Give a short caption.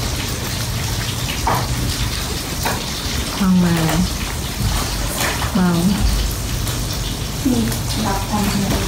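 A faint steady hiss with a few short, soft vocal sounds scattered through, each falling in pitch.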